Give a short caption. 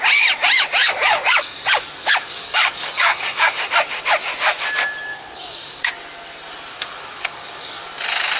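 A lyrebird mimicking power-tool sounds, chainsaw-like.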